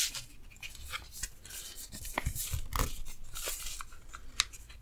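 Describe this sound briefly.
A sheet of graph paper being handled and folded by hand on a cutting mat: rustling and swishing as it is moved and folded, with many short crackles and ticks as the creases are pressed down.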